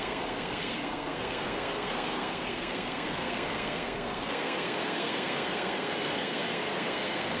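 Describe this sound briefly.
F-35B Lightning II's F135 jet engine running in hover and short-takeoff mode: a steady, loud rushing jet noise.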